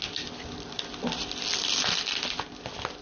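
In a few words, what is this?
packaging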